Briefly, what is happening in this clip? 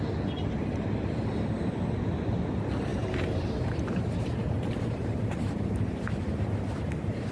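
Wind buffeting the microphone.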